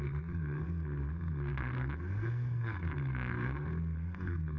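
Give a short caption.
Snowmobile engine running hard, its pitch rising and falling over and over as the throttle is worked through the turns.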